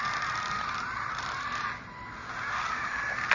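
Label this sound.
gear motor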